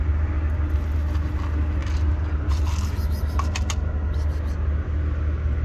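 Steady low rumble of motor traffic, with a few short clicks and rattles in the middle.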